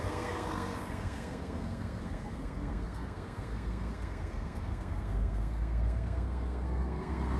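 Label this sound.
street ambience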